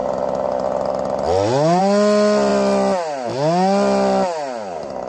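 Two-stroke gas chainsaw idling, then revved to full throttle twice, with a short drop between the revs, before falling back toward idle. This is typical of checking how the saw runs at full revs with its carburetor set on the rich side.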